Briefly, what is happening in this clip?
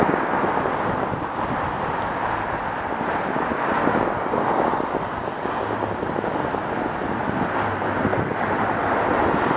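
Wind buffeting a bicycle-mounted camera's microphone while riding, mixed with road noise and passing car traffic.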